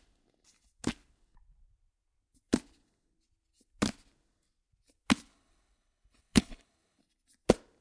book grabs
Throwing and picking up a book a bunch of times